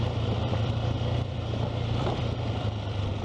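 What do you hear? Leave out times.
ATV engine running steadily while the quad rides along, heard close from a camera mounted on the machine, with a constant low hum.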